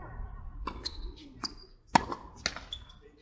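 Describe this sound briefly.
Tennis balls bouncing on a hard court and being tapped with rackets between points.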